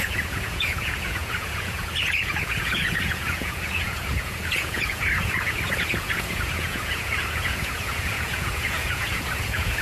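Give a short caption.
A group of young chicks peeping continuously, many short high chirps overlapping, with a low steady rumble underneath.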